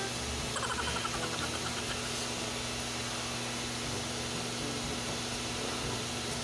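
A steady low hum with a hiss over it, like a running fan or air conditioner, and a brief higher sound about a second in.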